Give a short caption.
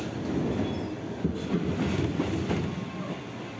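Moving commuter electric train heard from inside the carriage: a steady rumble of wheels on rail, with scattered clicks as the wheels run over rail joints and switches.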